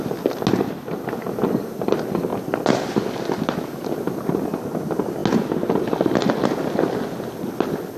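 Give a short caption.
Many fireworks going off at once: a dense, unbroken run of pops and bangs.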